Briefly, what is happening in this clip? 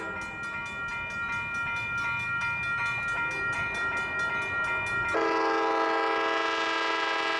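ACE commuter train's horn sounding as the train approaches: a multi-note chord in two long blasts.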